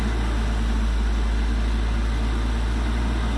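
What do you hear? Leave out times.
Diesel engine of a grapple loader truck running steadily as a low, unbroken rumble while its knuckle-boom grapple works.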